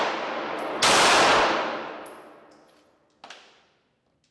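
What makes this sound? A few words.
pistol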